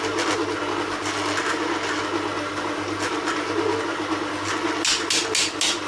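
Stand mixer motor running steadily at low speed, its dough hook working a wet brioche dough. Near the end comes a quick run of sharp knocks, about four a second.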